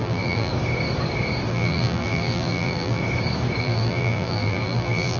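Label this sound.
cricket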